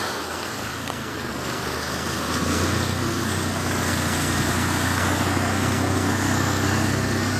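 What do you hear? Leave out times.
Motor vehicle's engine running steadily as it drives through deep floodwater, with a constant rush of water splashing and spraying around the wheels.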